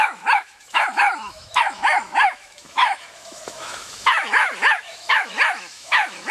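Puppy barking: about fifteen sharp, high-pitched barks, mostly in quick twos and threes.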